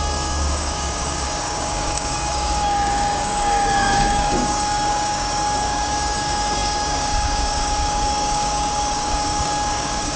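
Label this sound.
crane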